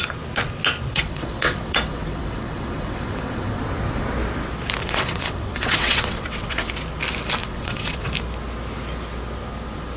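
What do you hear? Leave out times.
Plastic cling wrap crinkles.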